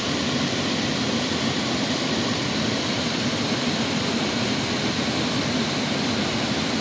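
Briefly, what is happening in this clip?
Waterfall rushing steadily as white water pours through a rock cleft and over ledges into a pool, an even, unbroken roar of water.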